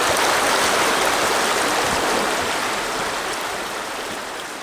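Rio Grande river water rushing past in a steady noisy flow, fading away gradually over the second half.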